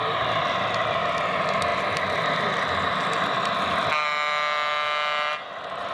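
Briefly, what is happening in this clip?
MTH O-scale NW-2 diesel switcher model running on its track, its Proto-Sound 3.0 system playing diesel engine sound with a slowly shifting pitch.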